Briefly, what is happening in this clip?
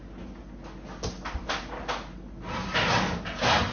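Kitchen cupboards and drawers being opened and shut while cooking equipment is taken out: a string of knocks, clatters and short scrapes.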